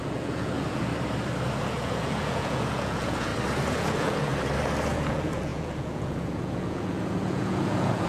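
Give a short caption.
Off-road SUVs driving past on a gravel track: tyres crunching over stones with engines running.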